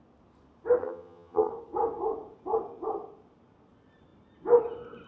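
A dog barking in short bursts: a run of about six barks from about one to three seconds in, then a pause and one more bark near the end.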